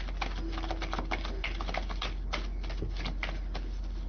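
A deck of tarot cards being shuffled by hand: a quick, irregular run of card clicks and slaps, a few louder than the rest in the middle, over a steady low hum.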